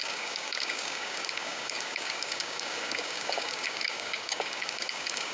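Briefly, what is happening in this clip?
Underwater ambience over a shallow rocky seabed: a steady faint hiss with irregular sharp clicks and crackles scattered throughout.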